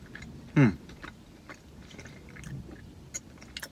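A person chewing a bite of protein crunch bar with the mouth closed: faint, irregular clicks.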